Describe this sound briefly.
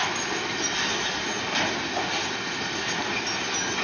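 Container flat wagons of a long freight train rolling steadily past at close range: steel wheels running on the rails with continuous rattle and clatter.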